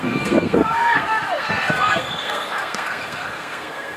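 Several voices shouting and calling across an open football ground, rising and falling in pitch without clear words.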